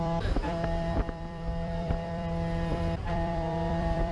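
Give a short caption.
Inside a moving public bus.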